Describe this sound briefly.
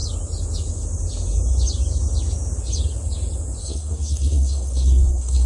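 Summer outdoor ambience: a steady high-pitched insect drone with many short bird chirps over it, on top of a continuous low rumble.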